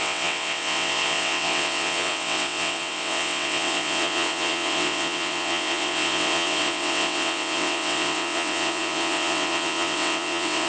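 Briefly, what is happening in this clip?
Electric hand mixer whipping egg whites into a stiff foam in a stainless steel bowl: a steady motor whine with the beaters churning.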